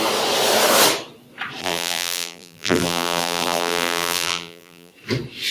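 A flat painting tool scraped across paper, spreading cold wax and oil paint in broad strokes: two long rasping strokes of over a second each, with a shorter one between them.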